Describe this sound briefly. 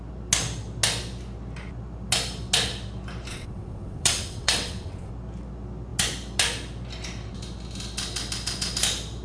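Torque wrench clicking as the cylinder head bolts of a Briggs and Stratton generator engine reach 220 inch-pounds.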